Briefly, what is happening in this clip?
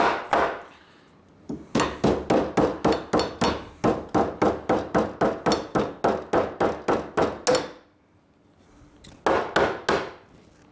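Claw hammer tapping on the clamped cedar fence-picket boards of a planter box, knocking uneven, protruding edges down flush.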